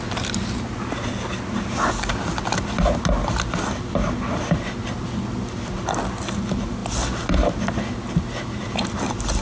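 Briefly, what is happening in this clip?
A husky eating from a plastic slow-feeder bowl: scattered, irregular crunches and clicks of chewing and biting, with quiet gaps between.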